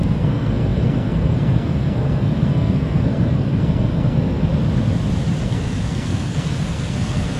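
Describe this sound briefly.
Waterfall and rapids rushing: a loud, steady, dense wash of falling water.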